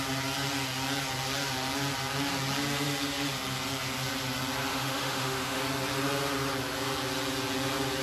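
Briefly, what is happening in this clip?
Large multirotor spraying drone flying low overhead: a steady rotor hum of several layered pitches, dipping and rising slightly a couple of times as it manoeuvres.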